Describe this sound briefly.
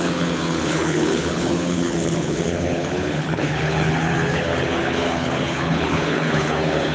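Several 500cc single-cylinder methanol-burning speedway bikes racing flat out. Their engines run loud and steady.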